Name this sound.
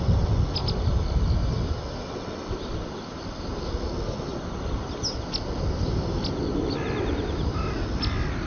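crow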